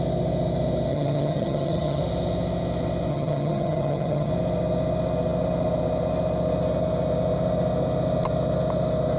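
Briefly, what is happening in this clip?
Steady drone of engine or ship machinery heard underwater, a mix of fixed tones with the strongest one mid-pitched.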